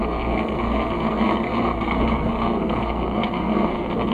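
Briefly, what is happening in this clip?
Scattered sharp clicks and knocks of a spatula in a plastic food processor bowl and of the bowl's lid going on.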